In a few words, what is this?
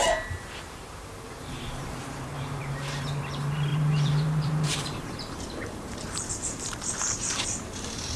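lantern, birds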